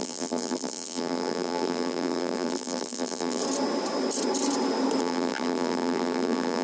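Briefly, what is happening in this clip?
A 3x3 plastic speedcube turned quickly by hand.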